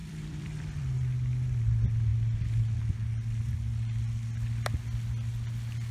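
A motor running steadily with a low hum. Its pitch drops once about half a second in, holds, and stops abruptly near the end, with one sharp click about four and a half seconds in.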